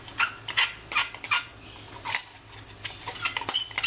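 Steel tumbler tapped and knocked to shake powdered sugar out into a pan: a dozen or so irregular, sharp metallic clicks and clinks, with a low steady hum underneath.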